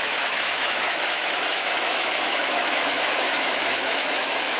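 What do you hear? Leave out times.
Steady rushing rolling noise of a passing train.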